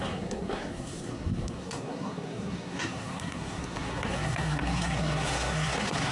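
Hard plastic toy car being handled and turned over, with scattered light clicks and taps of plastic. A steady low hum comes in about halfway and stays.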